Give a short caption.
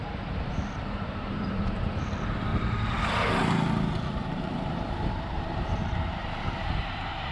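Steady wind and road rumble from travelling along a paved highway.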